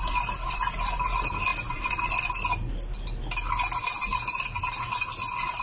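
Metal spoon stirring a thin liquid sauce in a bowl, clinking and scraping against the bowl in quick repeated strokes, with a steady ring from the bowl. The stirring pauses briefly a little before halfway.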